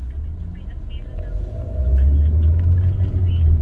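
Low rumble of a car's engine and road noise heard from inside the cabin, getting louder about two seconds in.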